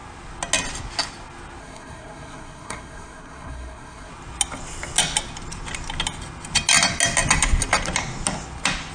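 Irregular light metallic clicks and taps of needle-nose pliers against the starter idle gear and crankcase of a Honda CBX 1000 engine as a small washer is worked into place. The clicking is sparse at first and comes thicker about halfway through.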